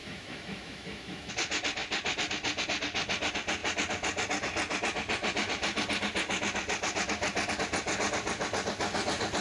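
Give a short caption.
Steam locomotive working hard with a heavy freight train, its exhaust beating in rapid, even chuffs with steam hissing.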